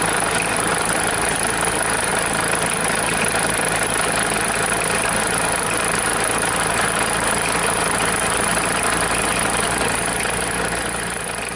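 Jensen No. 5 toy steam engine running steadily, driving the belts, pulleys and line shafts of a miniature workshop: a dense, even mechanical chatter. It fades down near the end.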